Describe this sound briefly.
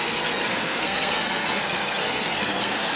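Small forest waterfall cascading over boulders.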